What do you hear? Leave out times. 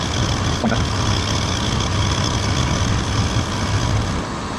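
Precision Matthews PM-25MV benchtop milling machine running with a steady hum and a high whine, its cutter facing off the sawn top of a workpiece.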